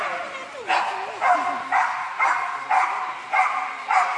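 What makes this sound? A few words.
dog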